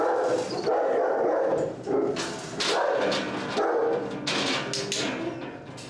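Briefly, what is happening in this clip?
Kennelled shelter dogs barking repeatedly and loudly at a handler passing their runs.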